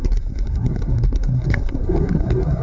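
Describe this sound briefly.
Wind and road noise picked up by an action camera riding along with bicycles on a wet street.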